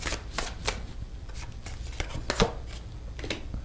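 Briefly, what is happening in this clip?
Tarot cards being shuffled by hand and dealt onto a cloth-covered table: an irregular series of soft card slaps and flicks.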